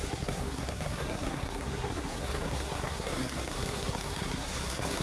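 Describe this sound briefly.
Quadcopter drone's electric motors and propellers humming steadily close to the microphone.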